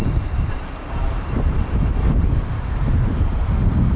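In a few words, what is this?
wind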